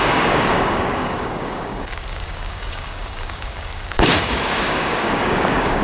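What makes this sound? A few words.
shotgun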